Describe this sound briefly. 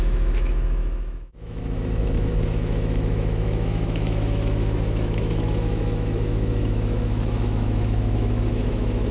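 Wheeled excavator diesel engines running steadily and close by, with an even low drone.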